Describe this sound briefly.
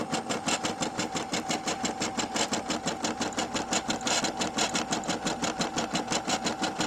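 Brother SE400 embroidery machine stitching out a letter on a test run after rethreading, the needle going up and down in a fast, even rhythm over a steady whine.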